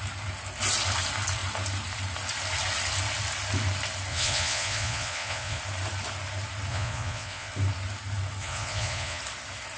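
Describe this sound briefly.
Bottle gourd fritters deep-frying in hot oil in a steel wok: a steady sizzle over a low hum.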